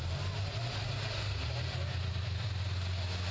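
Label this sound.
bus engine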